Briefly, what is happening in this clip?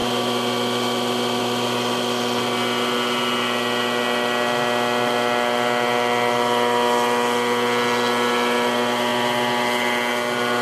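Shop Fox molder running steadily while a curved round-casing blank is hand-fed through its cutterhead, milling the molding profile: a continuous machine drone with several held tones and no pauses.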